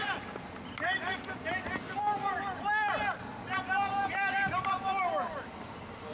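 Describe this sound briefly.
High-pitched voices shouting and calling out in short bursts across a soccer field during play.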